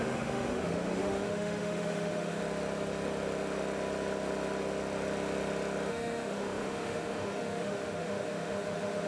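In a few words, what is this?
generator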